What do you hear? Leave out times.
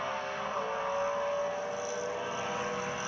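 Drag race cars at full throttle launching and running down the strip. The engine note climbs in pitch, drops back with each shift, and fades as the cars pull away.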